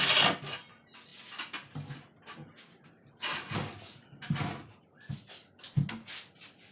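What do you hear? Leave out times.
Handheld electric circular saw cutting through the wooden panel of a speaker box.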